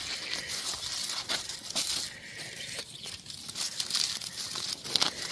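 Dry, papery onion leaves rustling and crackling as gloved hands push through them, a run of short crackles with a quieter lull in the middle.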